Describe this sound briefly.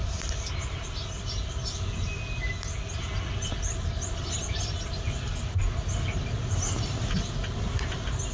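Small birds chirping and twittering in many short high calls over a steady low wind rumble.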